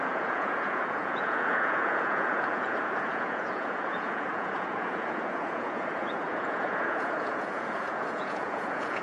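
Steady outdoor ambience: an even hiss that swells slightly about two seconds in, with a few faint, short bird chirps.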